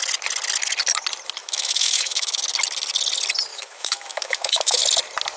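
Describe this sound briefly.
Hand file rasping along a small iron blade held in a wooden block, in runs of strokes with short pauses.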